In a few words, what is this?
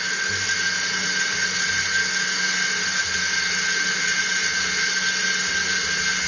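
blender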